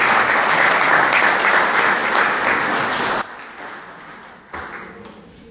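Audience applauding, dense and loud. It drops off sharply about three seconds in and thins to fainter scattered sound that fades near the end.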